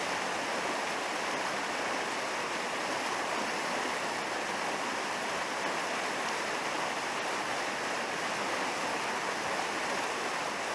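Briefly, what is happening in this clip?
Fast mountain river rushing over rapids: a steady, unbroken wash of whitewater.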